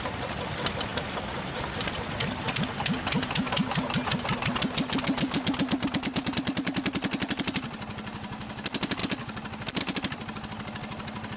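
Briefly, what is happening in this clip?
Yanmar SK single-cylinder marine diesel engine running with fast, even firing beats.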